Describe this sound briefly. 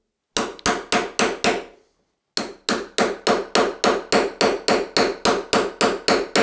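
Hammer blows on a steel punch, driving the old wooden handle out of the eye of a ball-peen hammer head. A single blow, a short run of strikes.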